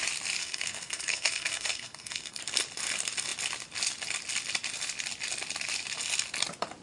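Small clear plastic bag crinkling and rustling in the fingers as airsoft BBs are shaken out of it into a hand, with many small clicks. It grows quieter near the end.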